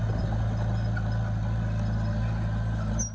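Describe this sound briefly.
Heavy-equipment diesel engine running steadily, its pitch sagging and recovering a few times as it takes load.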